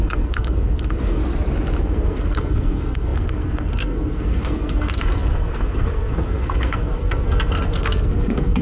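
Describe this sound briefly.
Steady low hum of the fishing boat's machinery.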